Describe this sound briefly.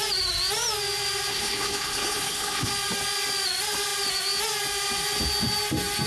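Parrot Bebop 2 quadcopter hovering close by, its four motors and propellers making a steady high-pitched whine whose pitch briefly dips and swells several times as it is brought down and holds position.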